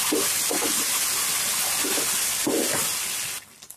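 Beef, onions and capsicum sizzling in a frying pan while a wooden spatula stirs in cornflour slurry, with several soft knocks of the spatula against the pan. The sound cuts off abruptly about three and a half seconds in.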